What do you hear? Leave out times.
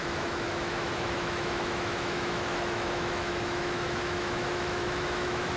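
E-Flite Splendor's electric motor and propeller running at a steady pitch in flight, heard from on board, with heavy wind rush over the microphone.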